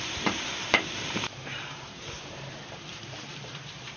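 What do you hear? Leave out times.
Whole chicken sizzling in a large pot over a wood fire.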